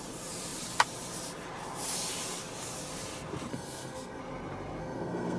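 Rubbing and brushing close to the microphone, with one sharp click about half a second in. Near the end the Audi A4's 2.0-litre turbocharged engine comes in and rises in pitch as the car picks up speed.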